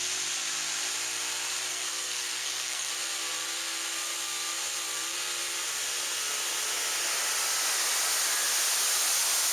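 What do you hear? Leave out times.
A super modified two-wheel-drive pulling truck's supercharged engine runs at full throttle while hauling the pulling sled.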